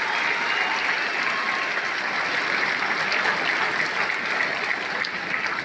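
Large seated audience applauding, a dense steady clatter of many hands clapping that eases slightly near the end.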